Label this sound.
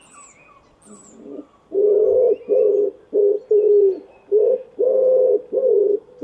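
woodpigeon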